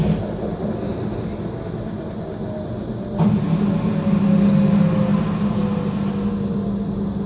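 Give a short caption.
A loud, steady mechanical rumble with a low drone and faint sliding whines, like a passing train or heavy vehicle.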